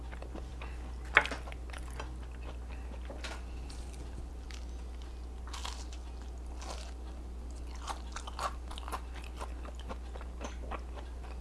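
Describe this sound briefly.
A person chewing and biting food close to the microphone, with scattered short crunches and clicks.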